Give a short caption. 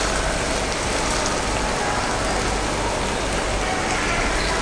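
Takoyaki batter sizzling steadily in the Teflon moulds of a Maksindo MKS-711B gas takoyaki machine while the balls are turned with bamboo skewers.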